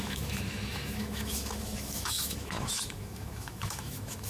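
Packaging being handled: rustling and scratching of the earbook's box and plastic wrap, with scattered small taps and clicks, the sharpest a little under three seconds in.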